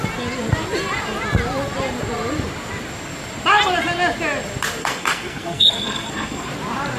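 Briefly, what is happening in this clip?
Players' and spectators' voices calling out across a football pitch, with a few dull thumps of a football being kicked.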